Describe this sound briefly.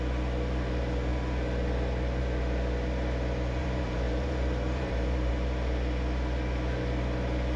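John Deere 1025R compact tractor's three-cylinder diesel engine running steadily at a constant speed while the tractor mows.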